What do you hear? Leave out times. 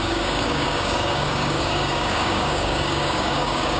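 Piston engine and propeller of an aerobatic monoplane running steadily under power, heard from inside the cockpit as a dense, unbroken drone.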